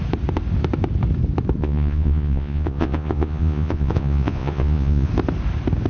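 Fireworks going off over the sea: a rapid, irregular volley of sharp bangs and crackles, several a second, from low shells and fountains. Heavy wind rumble on the microphone runs underneath.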